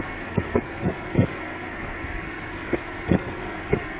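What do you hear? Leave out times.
Wind buffeting a phone's microphone: a steady rush broken by many irregular, sharp gusty thumps.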